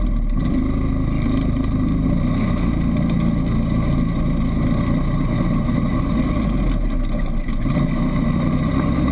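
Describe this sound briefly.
ATV engine running under way on a dirt track, heard close up from a handlebar-mounted camera, with heavy low rumble.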